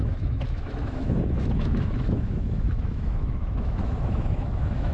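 Wind buffeting the microphone of a mountain bike rider's camera over the rumble of the bike rolling over rock and dirt trail, with small knocks and rattles from the bike throughout.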